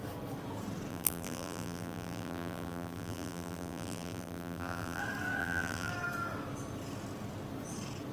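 Calico cat purring steadily while its head and neck are massaged. A single sharp click sounds about one and a half seconds in, and a faint drawn-out higher tone comes near the middle.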